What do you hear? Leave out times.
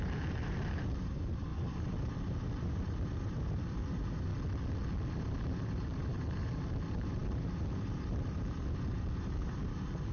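Heavy wind rumble on the microphone of a motorcycle-mounted camera while riding, with the motorcycle's engine running beneath it.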